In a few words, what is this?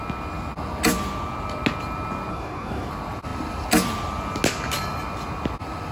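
bowling machine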